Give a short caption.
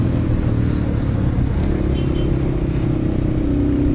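Enduro motorcycle engine running under way, heard from on the bike.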